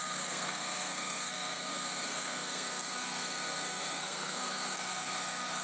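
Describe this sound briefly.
Sawmill running.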